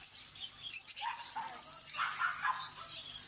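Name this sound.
lovebird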